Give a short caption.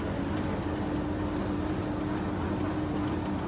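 A heavy vehicle's engine running loud and steady as it drives on the road.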